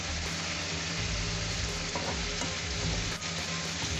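Sliced onions sizzling steadily in hot oil in a frying pan as they are stirred with a metal slotted spoon, at the stage of frying them until brown and crisp. A low steady hum sits underneath.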